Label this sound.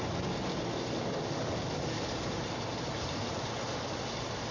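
ambient noise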